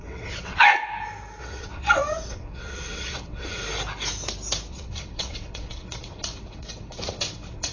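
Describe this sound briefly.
Small fluffy dog barking at its own reflection in a mirror.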